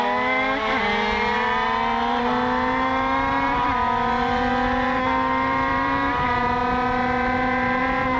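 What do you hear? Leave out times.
Kreidler racing motorcycle's small two-stroke engine at full throttle, pulling hard out of a corner and down a straight. Its high, buzzing note climbs steadily, dipping briefly at each of several upshifts.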